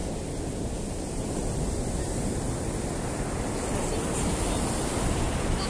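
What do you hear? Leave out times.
Rough sea surf breaking on a sandy beach.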